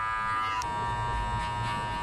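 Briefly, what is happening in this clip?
Electric hair clipper buzzing steadily while it fades and cleans up a beard along the jawline. Its hum shifts slightly in pitch a few times as the clipper is worked against the hair.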